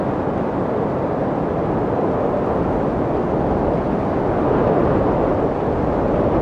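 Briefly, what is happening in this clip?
Steady, unbroken rushing white noise with a few slight, slow swells in level.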